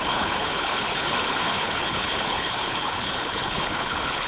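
Ocean surf breaking and washing over the rocks, a steady rushing noise.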